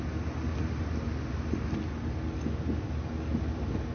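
A steady low rumble, with a wooden spoon stirring and scraping food in an aluminium pot, giving soft short strokes now and then.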